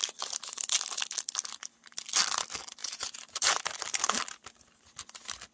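Silver foil wrapper of a Topps Chrome trading-card pack crinkling and tearing as it is ripped open by hand, with the loudest crackles about two and three seconds in. It dies down over the last second or so as the cards come out.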